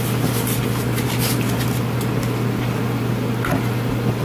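Printed game cards being handled and laid on a tabletop: faint light ticks and rustles, with one sharper tap about three and a half seconds in, over a steady low hum.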